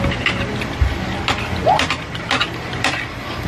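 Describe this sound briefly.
Close-up eating sounds of chewing a mouthful of jajangmyeon (black-bean noodles).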